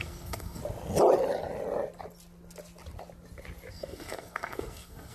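A dog gives one short, loud warning bark with a growling tail about a second in, a food-guarding correction over a deer leg during group feeding. Quieter crunching and gnawing on the deer bone follows.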